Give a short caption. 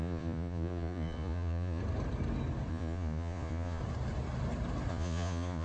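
Class 37 diesel locomotive's English Electric V12 engine running with a steady low rumble as the locomotive approaches, growing steadily louder.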